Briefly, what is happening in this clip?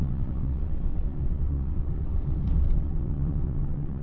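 Car driving on suburban roads, heard from inside the cabin.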